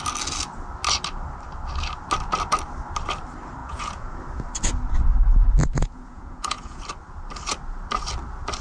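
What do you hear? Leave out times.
Metal hand tools working on a mountain bike's suspension linkage during bearing removal and fitting: a hard knock.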